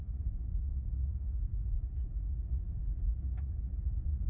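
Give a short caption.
Steady low rumble of a Jeep Gladiator pickup driving on a gravel road, tyre and engine noise heard from inside the cab. Scattered sharp ticks.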